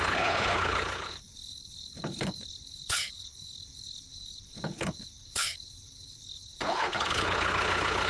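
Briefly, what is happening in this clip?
A tractor engine runs in three stretches.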